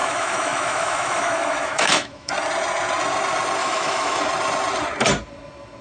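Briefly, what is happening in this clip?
Jukebox Five automated floppy changer working with the Macintosh IIci's floppy drive.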